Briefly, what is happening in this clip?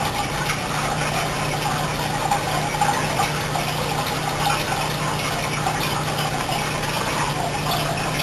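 Room tone: a steady hiss with a low hum and no distinct sound events.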